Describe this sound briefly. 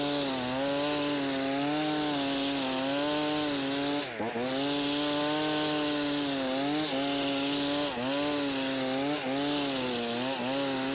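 Two-stroke brush cutter with a nylon-cord head running flat out while cutting grass.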